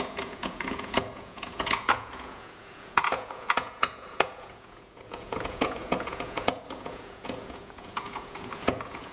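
Phillips screwdriver backing screws out of the plastic lower housing of a Hayward pool vacuum cleaner: irregular light clicks and taps of the tool against the plastic, a few a second, easing off briefly about halfway through.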